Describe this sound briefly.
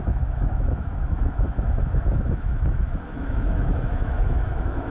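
Motor traffic on a busy road heard from a moving bicycle, a steady low rush of passing vehicles.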